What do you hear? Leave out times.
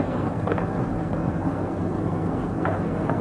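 Eatery background noise: a steady low rumble with a few faint short clatters scattered through it.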